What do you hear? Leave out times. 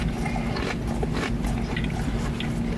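Chewing and biting on thin-crust Philly cheesesteak pizza, with a dozen or so short crunchy crackles scattered through the chewing.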